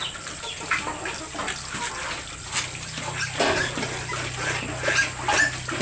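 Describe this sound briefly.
A sow eating from the metal feeder of a farrowing crate: irregular chewing, slurping and clanking, with a few sharper knocks. Short high piglet squeals come in now and then.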